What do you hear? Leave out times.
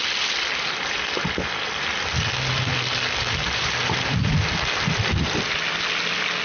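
A wide pan of chilli con carne sizzling and bubbling over an open fire: a steady hiss with frequent small pops.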